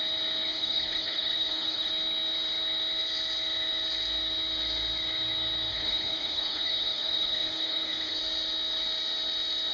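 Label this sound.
pressure washer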